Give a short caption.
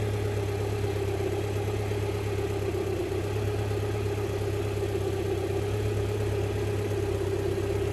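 2005 Land Rover Freelander's 1.8 K-series four-cylinder petrol engine idling with a steady hum. The idle runs lumpy, a fault the technician is tracing to the camshaft position sensor (code P0340).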